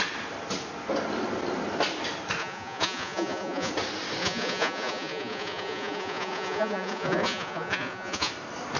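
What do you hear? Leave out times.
Automatic wooden spoon hot pressing machine (ASP-300A) and its metal conveyor running: a steady mechanical din broken by frequent, irregular clicks and knocks as the wooden spoons are handled and carried along.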